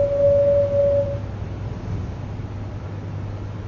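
A single steady mid-pitched tone lasting under two seconds: the Ferranti Pegasus computer's signal that a stage of its operation is complete, heard from an old film soundtrack played over a hall's loudspeakers. A low steady hum and hiss continue after it.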